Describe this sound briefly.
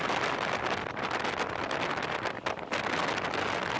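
Steady rush of wind buffeting the microphone over the low rumble of a moving vehicle.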